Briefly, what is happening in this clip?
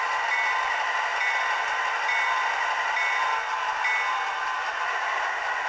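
Soundtraxx Tsunami sound decoder playing a dual EMD 567 prime mover through the model locomotive's tiny speakers: a steady, thin engine rumble with no deep bass.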